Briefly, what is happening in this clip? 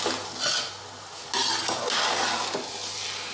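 Metal spatula stirring boiled rice into hot milk-and-sugar syrup in a metal pot. Several sharp scrapes of the spatula against the pot ring out over a sizzle.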